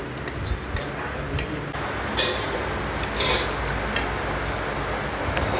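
Steady open-air restaurant background noise with scattered light ticks and clinks of tableware, and two short hissing scrapes about two and a half and three and a half seconds in.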